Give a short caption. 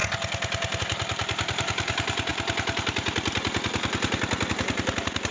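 Two-wheel hand tractor's single-cylinder diesel engine running steadily under load as it pulls a harrow through a flooded rice paddy, with a fast, even beat.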